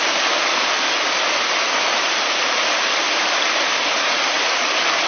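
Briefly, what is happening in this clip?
A shallow rocky stream splashing over stones and pouring down a small cascade into a pool: a steady, even rush of water.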